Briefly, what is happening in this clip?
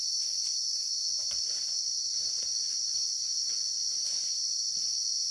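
Steady high-pitched drone of an insect chorus in the forest, with scattered sharp clicks and snaps from movement in the undergrowth.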